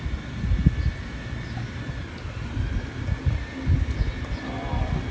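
Ale poured from a glass bottle into a plastic cup, with a low, uneven rumble underneath.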